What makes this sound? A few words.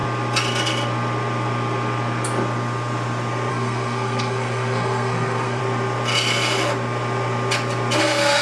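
wood lathe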